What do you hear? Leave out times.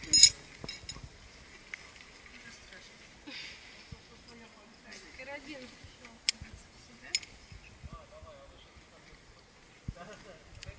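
Metal climbing hardware, carabiners and a descent device, clinking and clicking as it is handled and clipped onto a harness.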